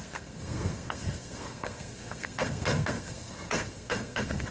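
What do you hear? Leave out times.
Chalk on a blackboard as a formula is written: a string of sharp, irregular taps with light scratching between them.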